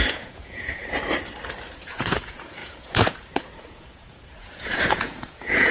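Footsteps and rustling through moss and leaf litter on a forest floor, a shuffling burst about every second, with one sharp crack a little past two and a half seconds in.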